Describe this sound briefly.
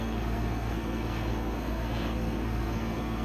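Vacuum pump running steadily, drawing a vacuum through the investment flask on the vacuum casting table as molten aluminum is poured into it. It makes a constant drone with a low hum.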